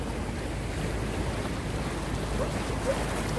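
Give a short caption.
Wind buffeting the microphone over small waves washing against a rocky shore, with a few faint short chirps.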